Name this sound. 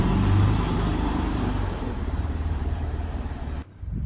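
car engine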